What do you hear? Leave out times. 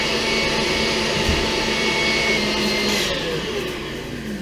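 KitchenAid stand mixer whipping cream that is still too soft.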